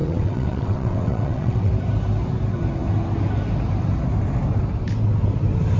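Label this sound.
car engine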